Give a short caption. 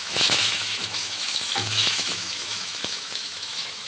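Katla fish steaks sizzling and spattering as they fry in hot oil in a pan. Sharp clicks and scrapes come as the pieces are turned and lifted out.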